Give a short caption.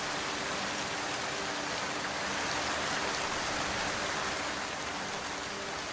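Steady rain falling, an even hiss of many drops on surfaces with no let-up.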